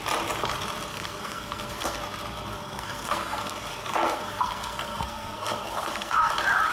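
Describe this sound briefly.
Oscar DA1000 low-speed masticating juicer crushing pieces of Jerusalem artichoke fed into its chute: irregular short creaks, squeaks and crunches over the steady hum of the motor.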